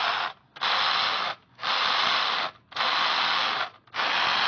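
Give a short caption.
SDS-plus rotary hammer driving a 65 mm concrete core bit into a concrete wall.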